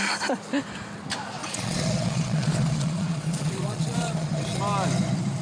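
A vehicle engine comes in about one and a half seconds in and runs on as a steady low drone.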